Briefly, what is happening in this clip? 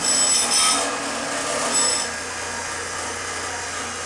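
Automatic band saw blade sharpener and setter running.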